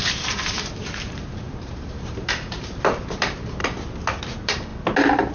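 A series of light, irregular clicks and taps, about eight over two seconds, then one louder knock with a short ring near the end.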